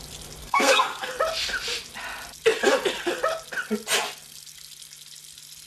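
A person coughing and sneezing in a few short, loud bouts about a second and a half apart. The last is a single sharp burst, and it goes quiet after it.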